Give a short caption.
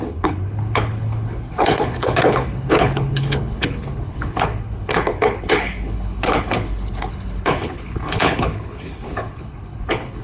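Irregular small clicks and clinks of bolts, washers and plates being handled and fitted by hand into a truck-rack side rail over the bed's stake pocket.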